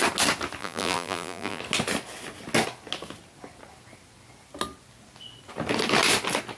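Plastic bag of mango chunks crinkling as it is handled, in two spells of rustling with a quieter pause in the middle.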